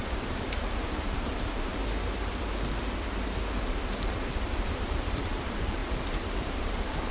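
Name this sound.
computer clicks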